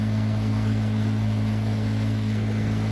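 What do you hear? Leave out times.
Motorboat engine running at a steady speed, a constant low drone, with the hiss and splash of the wake churning along the hull.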